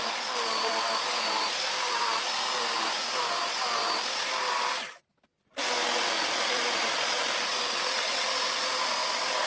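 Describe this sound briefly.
Small corded McCulloch electric chainsaw running steadily as it cuts shallow grooves into a wooden board.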